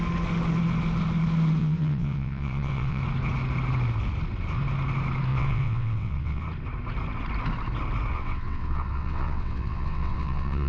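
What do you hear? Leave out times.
Sport motorcycle engine running at a steady cruise with wind on the microphone.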